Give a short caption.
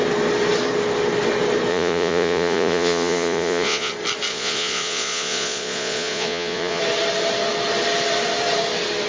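Rikon bandsaw running with a steady hum while its blade cuts through a fresh log around a round template, trimming out a round bowl blank.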